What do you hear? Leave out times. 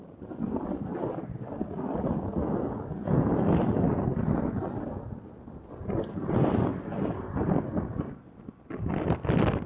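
Wind blasting the microphone of a camera carried in the open at road speed: a loud, rumbling roar that swells and drops irregularly, with frequent sharp buffeting pops.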